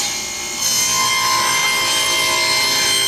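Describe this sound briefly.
Table saw cutting a sheet of birch plywood: the blade's high whine and the rasp of the cut.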